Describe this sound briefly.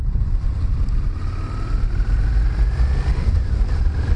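Wind buffeting a microphone inside a motorcycle helmet at riding speed.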